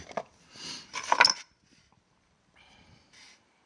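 Brass-headed shotgun shells and cartridges clinking and rattling in a wooden box as they are handled and one is picked out, a short loud flurry of sharp clicks about a second in, then a faint rustle.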